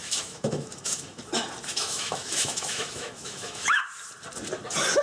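German Shepherd puppy at play: light scuffling and clicks, then a short high yelp about three and a half seconds in and a quick run of yips and play barks near the end, the loudest part.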